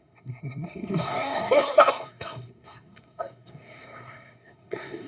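Loud human vocal outburst with pitch that bends up and down, lasting about a second. It is followed by a few sharp clicks and two shorter, quieter vocal sounds near the end.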